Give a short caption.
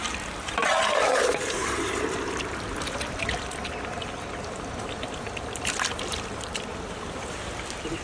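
Chicken pieces in thick masala sizzling and simmering in a large aluminium pot, a steady wet hiss. A metal ladle stirs and turns the chicken.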